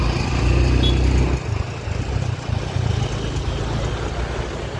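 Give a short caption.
Motorcycle engine running while riding, its low hum steady with small shifts in pitch, under a heavy rush of wind over the microphone.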